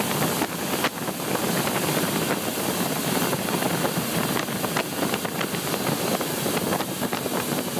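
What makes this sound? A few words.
boat engine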